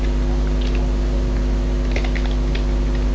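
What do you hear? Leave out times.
Computer keyboard typing in irregular bursts of keystrokes, over a steady low electrical hum.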